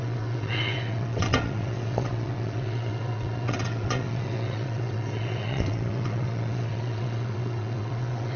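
Metal tongs clinking a few times against a stainless steel mixing bowl while picking up sauced chicken wings, over a steady low hum.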